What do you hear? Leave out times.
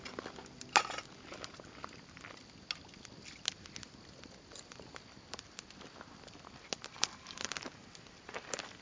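Wood campfire crackling.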